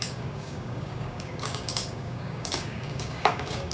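Makeup brushes clicking and clattering against each other as one brush is picked out of the set, in irregular light clicks over a low steady hum.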